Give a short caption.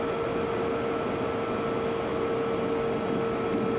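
Running noise inside a Meitetsu 6000 series electric train car: a steady rumble of wheels on rail with a motor and gear whine that slowly falls in pitch as the train eases its speed.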